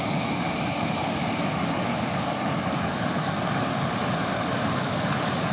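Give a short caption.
Heavy water rushing over a dam spillway weir in a steady, even roar, the river running fast and high.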